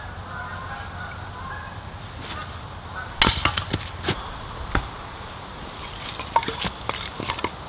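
Small axe splitting birch logs on a wooden chopping block: two sharp chops about a second and a half apart, the first the loudest, followed by a few lighter knocks of wood.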